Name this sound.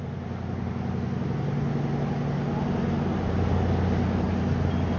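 boat engine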